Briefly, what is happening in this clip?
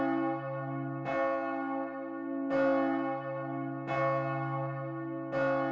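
The great 1502 Van Wou church bell, a 2145 kg bronze bell tuned to C-sharp and hung on a cranked yoke, swinging in full peal. Its clapper strikes in a steady even rhythm, and each stroke rings on into the next over a deep, sustained hum.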